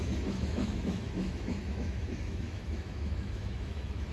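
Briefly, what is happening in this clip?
Freight train's cars, mostly covered hoppers, rolling past at close range: a steady heavy rumble of steel wheels on the rails.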